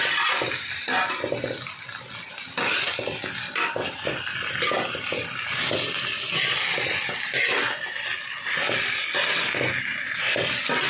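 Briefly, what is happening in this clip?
Metal spatula scraping and knocking against a metal wok, stir-frying bitter melon in chili spice paste, over the sizzle of frying.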